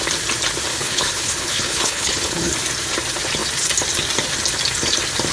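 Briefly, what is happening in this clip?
Pies frying in shallow hot oil in a cast-iron skillet: a faint, steady sizzle with small scattered crackles.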